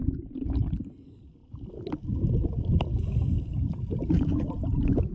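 Muffled underwater rumbling and gurgling of air bubbles from a scuba diver's regulator, heard through a GoPro's waterproof housing, in irregular surges with a short lull a little after the first second.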